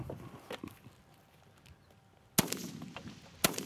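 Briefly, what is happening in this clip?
Rifle fire in a practical shooting stage: several fainter sharp cracks early on.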